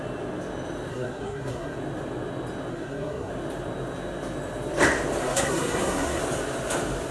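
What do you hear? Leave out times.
Steady hum of a metro train car stopped at a station.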